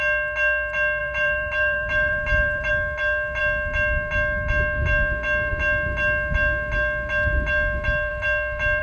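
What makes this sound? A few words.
train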